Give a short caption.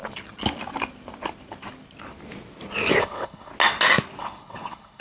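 Close-miked chewing and crunching of stir-fried angled luffa with egg, with bites of fresh red chilli. Many small mouth clicks throughout.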